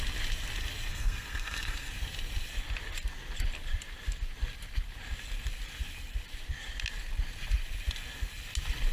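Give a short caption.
Mountain bike riding fast down a dirt singletrack, picked up by a camera on the rider: a continuous low rumble of wind and trail chatter, with a few sharp clacks from the bike rattling over bumps.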